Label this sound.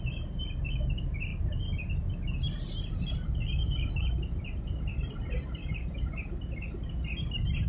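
birds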